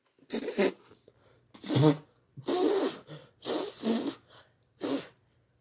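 A dog giving about five short, breathy woofs with gaps between them, in answer to a command to speak.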